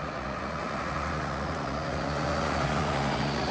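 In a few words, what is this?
truck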